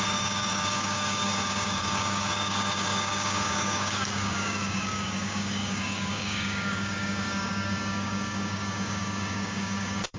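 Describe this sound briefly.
Handheld electric blower running steadily, blasting air into burning charcoal to fan the coals.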